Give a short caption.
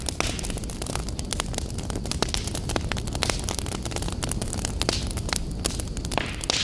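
Small wood fire in a mini wood stove crackling faintly.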